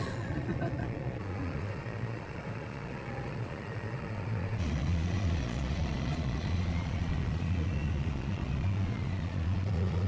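John Deere 8235R tractor engine running steadily with a low hum, heard from inside the cab. About four and a half seconds in it grows louder and rougher, and a single sharp click comes near the end.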